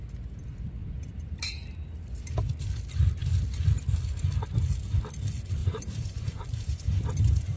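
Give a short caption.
Stone roller rolled and rubbed back and forth on a flat stone grinding slab (ammikkal), grinding a chilli masala.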